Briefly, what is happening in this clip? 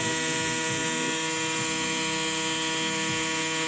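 Xion pen rotary tattoo machine running steadily while the needle lines the tattoo, a constant motor hum that holds one pitch.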